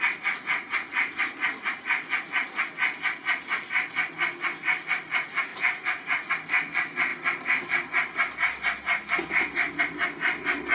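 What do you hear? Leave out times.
H0-scale model steam locomotive running.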